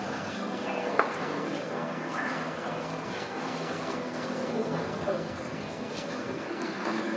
Abenteuerhallen - #EVOKE 2011
Before prize giving ceremony